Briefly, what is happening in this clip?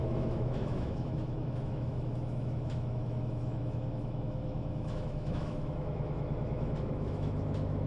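Mercedes-Benz O 530 Citaro Facelift city bus engine running as the bus drives, its note stepping to a different pitch a few times.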